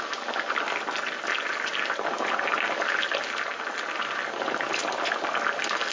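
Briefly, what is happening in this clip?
Thick gochujang tteokbokki sauce bubbling as it simmers, with a constant patter of small bubble pops and a few louder taps as a wooden spatula stirs and pushes the long rice cakes in the pan.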